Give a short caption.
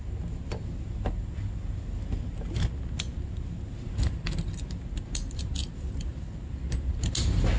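Scattered light clicks and taps of hands handling a hose and small parts on a dirt bike engine.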